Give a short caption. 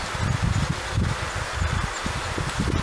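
Outdoor garden ambience: a steady hush with faint, scattered bird chirps.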